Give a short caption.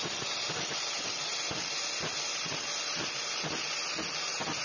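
Angle grinder fitted with an old tile cutting disc, grinding the teeth of a bandsaw blade: a steady high hiss with a dense run of small irregular ticks.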